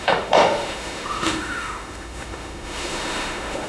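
A few light clicks and knocks, with a faint rustle, from a person handling small gear by hand; the sharpest click comes about half a second in. The nibbler is not running.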